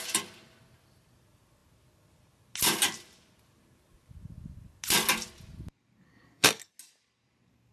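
Three shots from an FX Monsoon semi-automatic PCP air rifle, about two and a half seconds apart. Each is a sharp crack with a brief metallic ring as the pellet strikes a steel target. A shorter, sharper crack comes near the end.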